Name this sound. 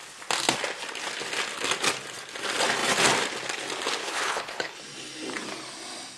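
bubble wrap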